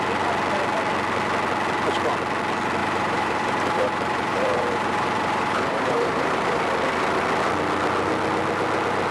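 Bulldozer's diesel engine running steadily, heard from aboard the machine.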